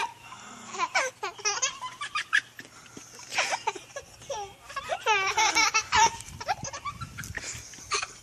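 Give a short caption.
A toddler laughing in repeated high-pitched bursts, giggles and belly laughs, while being swung.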